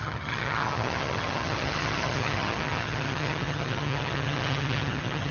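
Toyota FJ Cruiser's V6 driving on an off-road trail: a steady low engine hum under a rushing noise of tyres and wind. The rush swells about half a second in and again near the end.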